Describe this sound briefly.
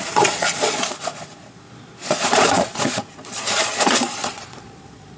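Handling noise from the unboxing: plastic packaging crinkling, with clicks and knocks as small LED light panels on mini tripod stands and their cardboard box are moved about.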